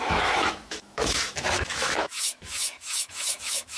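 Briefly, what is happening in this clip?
A metal spoon stirring and scraping in a glass mixing bowl of beaten eggs.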